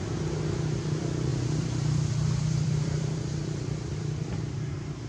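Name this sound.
engine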